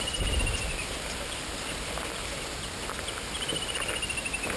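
A bird's trill, a quick run of notes sliding slightly down in pitch, heard twice for about a second each: just after the start and again near the end. Faint scattered clicks and a brief low wind rumble on the microphone sit underneath.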